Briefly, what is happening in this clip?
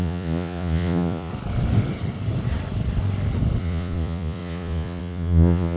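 Engine and propeller of a radio-controlled Piper L-4 Cub scale model plane running in flight, with rough wind noise on the microphone.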